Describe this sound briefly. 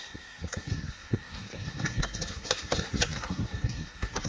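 Rapid, continuous typing on a computer keyboard: a dense run of key clicks with only brief pauses.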